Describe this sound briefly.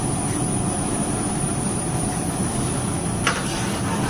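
Steady low roar of a cooking fire turned up high under a large pot of rice water being brought to the boil.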